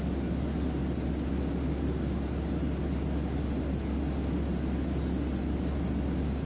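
Jet airliner cabin noise heard from inside: a steady low rumble of engines and airflow that does not change.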